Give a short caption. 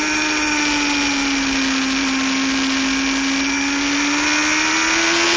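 Sportbike engine running hard, heard from an onboard camera over steady wind rush. The engine note sags slowly and climbs again.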